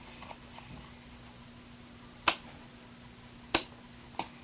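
Two sharp clicks about a second and a quarter apart, then a fainter third, over a steady low hum.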